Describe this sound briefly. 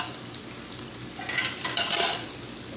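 Slotted metal spoon stirring a tomato-and-yogurt gravy in a metal pan, scraping and knocking sharply against the pan several times, while the gravy sizzles steadily on a high gas flame.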